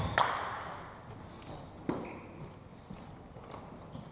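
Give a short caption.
Volleyball being struck by hands and arms during a rally, a string of sharp thuds echoing around a large gym hall.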